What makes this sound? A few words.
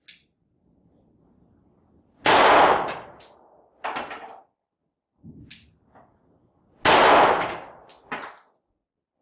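pistol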